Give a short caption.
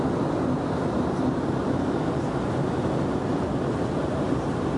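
Steady in-flight cabin noise of an Embraer EMB-145 regional jet: the hum of its two rear-mounted turbofan engines mixed with airflow over the fuselage, heard from a window seat.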